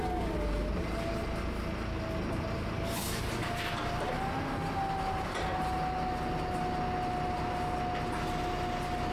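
Turbocharger whine from a Euro 4 VDL SB200 bus's diesel engine, heard inside the saloon over the engine's running: a high whine that falls in pitch about half a second in, then rises slightly and holds steady. A few sharp knocks or rattles come near the middle.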